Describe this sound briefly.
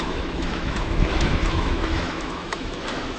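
Wind rushing over an action camera's microphone as a mountain bike rolls fast on pavement, with the bike's small clicks and rattles.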